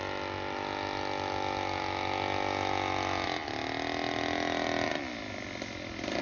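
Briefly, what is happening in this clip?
Engine of a radio-controlled scale model Fieseler Storch running in flight, a steady buzzing drone.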